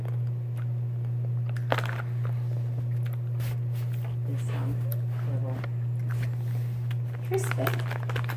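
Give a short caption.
A plastic candy bag crinkling as it is handled, with crunching as candy-coated gummies are bitten and chewed.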